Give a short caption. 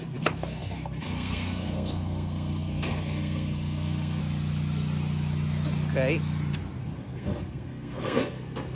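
Small petrol engine of a vibrating plate compactor running steadily, its level dipping a few times, with short scrapes and crunches of a shovel working gravel.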